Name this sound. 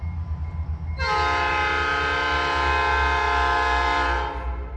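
train horn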